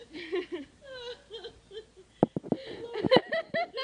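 High-pitched, uncontrolled laughter, breaking up into short gliding squeals, with a run of sharp, loud bursts in the second half.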